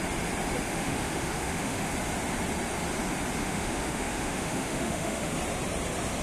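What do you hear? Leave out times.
Large waterfall in flood: a steady rush of muddy water pouring over wide rock ledges.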